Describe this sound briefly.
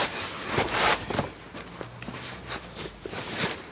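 Hands pulling a rubber inner tube out of a wheelbarrow tyre: rubber scraping and rustling against the tyre.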